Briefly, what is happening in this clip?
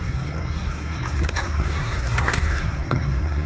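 A steady low hum runs throughout.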